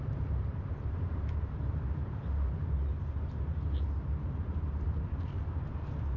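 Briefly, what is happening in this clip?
Wind buffeting the microphone: a loud, uneven low rumble, with a few faint ticks over it.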